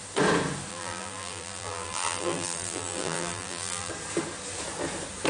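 Two loud, sharp knocks about five seconds apart, with a fainter knock between them and light tapping.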